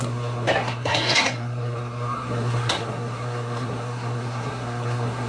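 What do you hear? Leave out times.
Metal lathe running with a steady low hum.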